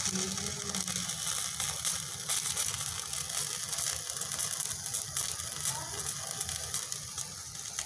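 Whole eggplant roasting directly on a gas-stove burner flame: a steady hiss from the burner with scattered crackles and sizzling from the oiled skin as it chars.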